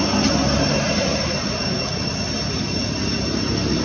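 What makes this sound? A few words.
engine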